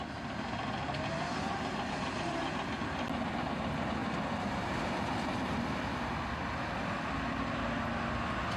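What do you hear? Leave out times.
Heavy diesel earthmoving machinery running on a worksite: excavators, a dozer and dump trucks.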